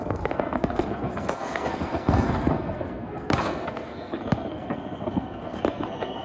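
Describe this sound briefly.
Firecrackers going off in a dense, irregular series of sharp bangs and crackles.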